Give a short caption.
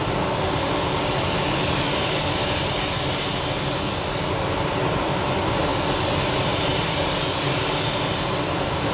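SATAjet 4000 paint spray gun hissing steadily with compressed air as it sprays paint onto a car body, over a steady hum.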